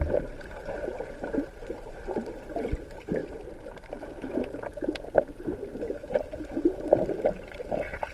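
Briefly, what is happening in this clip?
Muffled water heard from a camera held underwater.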